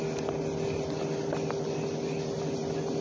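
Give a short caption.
Steady, unchanging engine hum, with a few light clicks while a spinning reel is cranked to retrieve a lure.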